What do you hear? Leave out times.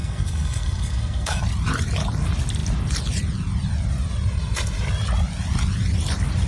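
A long-handled hoe chopping into wet ditch mud.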